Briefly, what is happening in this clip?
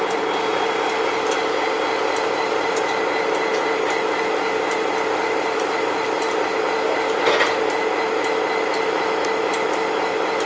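Class 59 diesel locomotive's EMD two-stroke V16 engine running steadily, a constant hum with a strong steady tone.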